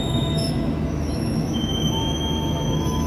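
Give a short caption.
A diesel-electric passenger train arriving.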